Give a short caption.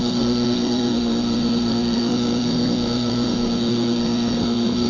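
A steady, unchanging hum of several fixed tones.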